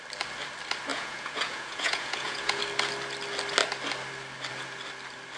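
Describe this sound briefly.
Close-up eating sounds: chewing, with scattered sharp clicks and scrapes of a plastic fork in a plastic takeout tray and hummus cup.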